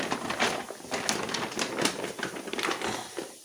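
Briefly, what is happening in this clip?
Greased kraft paper bag rustling and crinkling as a seasoned whole chicken is pushed into it and the bag is folded shut, with light knocks of handling.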